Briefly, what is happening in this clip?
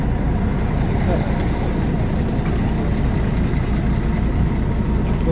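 Steady low mechanical rumble, like a running engine or vehicle, with faint voices over it.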